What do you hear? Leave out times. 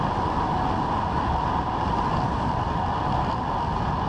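Steady wind rush and road rumble on a bike-mounted action camera while cycling on asphalt.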